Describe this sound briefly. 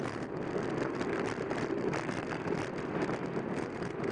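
Steady, rough rushing noise of wind and travel over the ice, with a grainy texture and no engine tone. It is even in loudness throughout.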